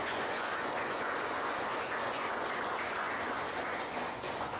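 Audience applauding, a steady mass of handclaps.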